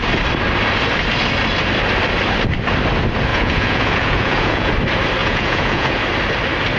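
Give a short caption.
Freight train of covered hoppers and tank cars rolling past.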